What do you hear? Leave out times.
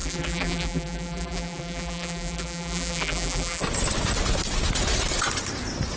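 Australian king parrots close by, with wing flapping and scattered sharp clicks and taps.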